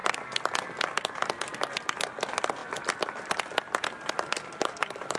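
Crowd applauding: many hands clapping irregularly, with a faint steady high whine underneath.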